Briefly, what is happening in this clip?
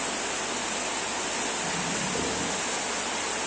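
Steady rain falling, a constant even hiss of drops.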